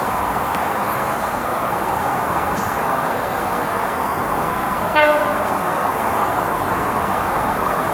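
One short horn toot, a single steady pitch lasting about half a second, a little after five seconds in, over a steady low background hiss.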